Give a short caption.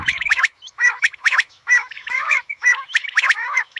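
Female common quail calling: a continuous, rapid stream of raspy chattering calls, the 'kirak' call.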